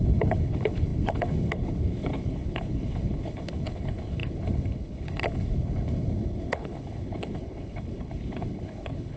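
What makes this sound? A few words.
bicycle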